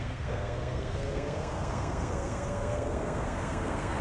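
Motorcycle riding along at speed, the wind rushing loudly over the microphone; under it the engine note rises gently from about half a second in as the bike picks up speed.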